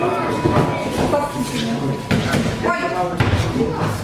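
Voices calling out in a large, echoing gym hall during a kickboxing bout, broken by several sharp thuds of gloved punches and kicks landing.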